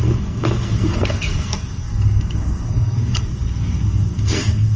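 Light metal clicks and short scrapes of a pick working at the snap ring in a control arm's ball-joint end, over a steady low rumble.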